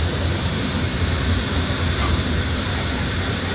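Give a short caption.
Steady low drone of aircraft machinery heard inside an airliner boarding jet bridge.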